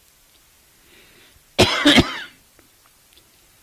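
A man gives a short, loud cough close to the microphone about two seconds in, in two quick bursts.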